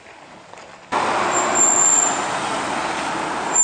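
City bus and street traffic, cutting in suddenly about a second in after a quiet start, with a thin high whine twice, near the middle and near the end.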